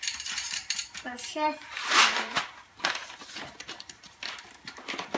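Paper bag of coffee beans crinkling and rustling as it is handled and opened, with a few light knocks and clinks.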